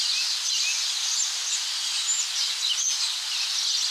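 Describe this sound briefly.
Birds singing in woodland, with many short, high chirps and trills from several birds overlapping, over a faint steady hiss.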